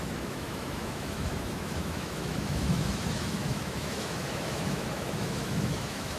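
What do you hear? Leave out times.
Steady rain with rolling thunder.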